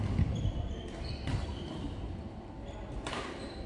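Badminton rackets hitting a shuttlecock during a doubles rally: three sharp hits, about one and a half to two seconds apart, the first and last the loudest.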